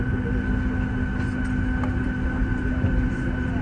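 Steady cabin noise inside a Boeing 737-800 on the ground: a dense low rumble with a steady low hum and a thin, higher steady tone. The rough low end comes from a faulty suction-cup camera mount on the window.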